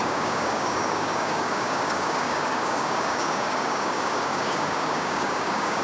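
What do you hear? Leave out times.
Steady outdoor background noise, an even hiss-like hum.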